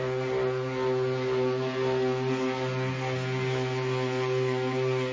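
Electric orbital sander running steadily on a car roof, a constant motor hum with a light sanding hiss as it strips the old clear coat.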